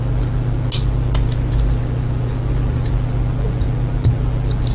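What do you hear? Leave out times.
Small plastic clicks and scrapes as a tiny Onion Omega computer board is handled and pushed onto a dock's pin headers.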